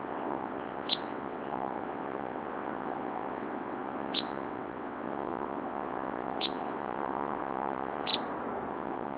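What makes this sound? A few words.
bulbul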